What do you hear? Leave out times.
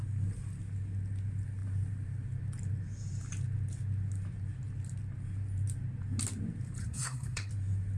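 Steady low rumble of an IC Berlin intercity train's wheels on the rails, heard from inside the passenger coach at speed.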